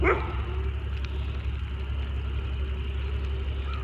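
A dog barks once, sharply, about a third of a second in, over a steady low rumble of wind and bicycle tyres on pavement.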